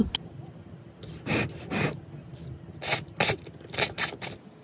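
Chopsticks and a wooden spoon working through cheese-topped curry udon in a pot, lifting the noodles: a quiet series of about seven short, soft scrapes and rustles in the second half.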